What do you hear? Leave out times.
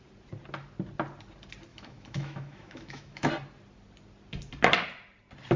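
Hands handling a cardboard gift box during wrapping: an irregular string of taps, scrapes and rustles.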